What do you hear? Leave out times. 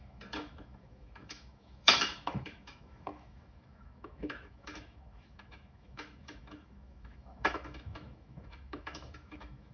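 Irregular clicks and taps of hands fitting a small motorcycle turn-signal indicator and doing up its mounting by hand, plastic and metal knocking against the rear bracket.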